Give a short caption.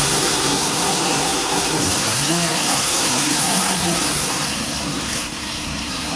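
Chainsaw running throughout, its pitch repeatedly rising and falling as it revs and bogs while cutting into a pine tree.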